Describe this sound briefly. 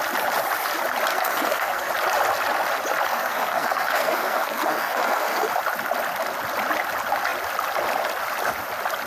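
Steady splashing and churning of a pond surface thick with feeding tilapia.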